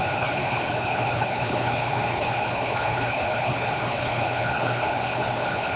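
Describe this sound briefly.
Belt-driven electric dough roller (dough sheeter) running steadily, a constant mechanical hum and whine from its motor, belt and rollers as dough is passed through.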